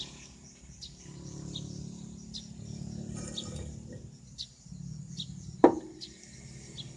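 A single sharp metallic clank about five and a half seconds in, from a heavy steel ring knocking against a truck wheel hub. Behind it are a steady low hum and a bird chirping about once a second.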